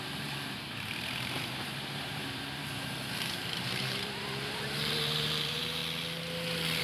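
Farmtrac 65 tractor's diesel engine labouring under a trolley heavily loaded with logs, running steadily, its pitch rising about three and a half seconds in.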